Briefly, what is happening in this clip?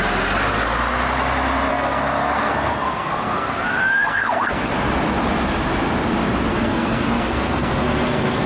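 Diesel double-decker buses running and pulling away in city traffic, in several short takes.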